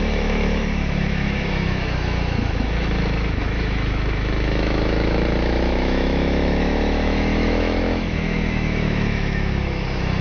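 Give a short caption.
Honda CRF300L's 286 cc single-cylinder four-stroke engine running on the road.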